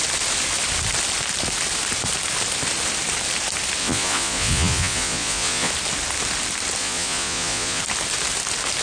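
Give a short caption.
Steady sleety rain falling on forest leaves, a constant hiss with scattered sharp drop ticks throughout.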